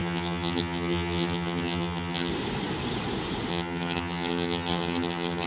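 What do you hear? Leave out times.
Open-air waterhole ambience: a steady low rumble with faint scattered bird chirps.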